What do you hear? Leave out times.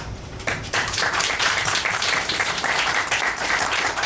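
Audience applauding.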